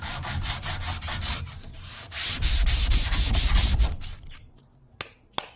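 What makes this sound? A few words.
power sander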